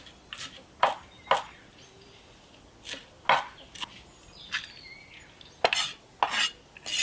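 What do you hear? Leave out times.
A broad-bladed kitchen knife chopping fresh leafy herbs on a wooden cutting board.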